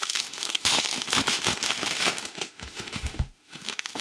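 Foil trading-card pack wrappers crinkling and crackling as packs of baseball cards are handled and ripped open, with a brief lull near the end.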